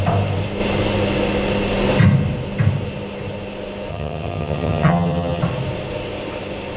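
A steady low hum with pairs of dull knocks, the two knocks of each pair just over half a second apart, coming back about every three seconds, three times.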